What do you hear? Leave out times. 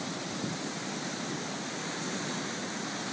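Ocean surf breaking and washing up over wet sand.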